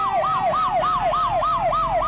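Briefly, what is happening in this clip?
Fire-engine sirens.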